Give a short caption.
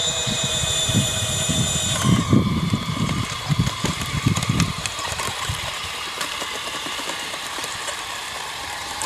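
Radio-controlled model tracked loader's electric drive motors and gearboxes whirring as it crawls over dirt.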